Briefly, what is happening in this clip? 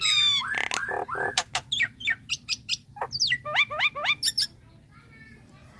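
Common myna singing.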